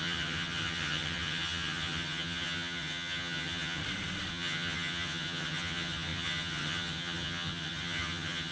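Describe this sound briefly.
1988 Ducati Paso 750's V-twin engine running under way at a moderate pace, with rushing wind over a helmet-mounted camera. The engine note steps up and down a few times as the speed changes.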